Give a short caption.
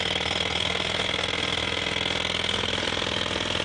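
Pneumatic jackhammer breaking concrete: two long runs of steady, rapid hammering.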